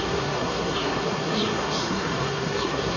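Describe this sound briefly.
Honeybee colony buzzing steadily from an open hive with its frames exposed.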